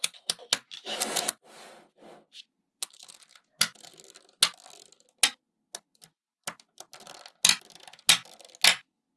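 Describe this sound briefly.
Small neodymium magnet balls clicking and snapping together as strands and slabs of them are joined, with single sharp snaps and dense runs of tiny clicks.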